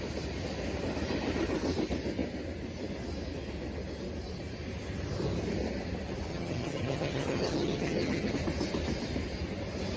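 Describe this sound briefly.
Freight cars rolling past close by on steel wheels: a steady heavy rumble and clatter from the rails.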